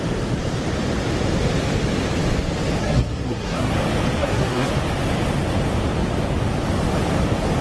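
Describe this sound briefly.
Heavy typhoon-driven surf breaking continuously on a rocky shore and beach, a dense loud wash of crashing white water with wind buffeting the microphone.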